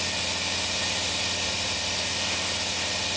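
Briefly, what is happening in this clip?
Glassblowing glory hole running at full heat: its burner and blower make a steady rushing noise with a low hum underneath.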